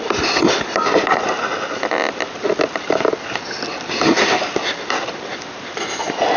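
Close handling noise from a diver moving about in a small boat: irregular sharp clicks and knocks with rustling between them, busiest in the first half, and a softer wash of water sound near the end as his hand reaches into the river.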